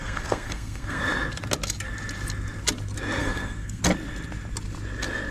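Bicycle chain on a Trek Slash 8 mountain bike being put back on by hand after coming off: metallic clicks and rattles, with three short buzzing stretches about two seconds apart.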